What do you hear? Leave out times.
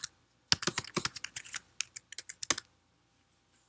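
Typing on a computer keyboard.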